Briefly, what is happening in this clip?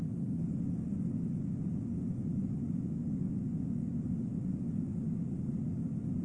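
River rapids rushing, a steady, even wash of whitewater that is deepest in pitch and never changes.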